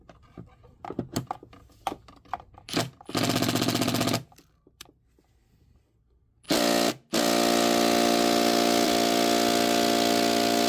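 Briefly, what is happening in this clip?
Cordless Ryobi impact driver hammering on a rusted-in Torx T30 bolt in short bursts.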